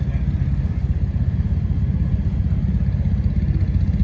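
An engine running steadily at constant speed, a low even drone with no change in pitch.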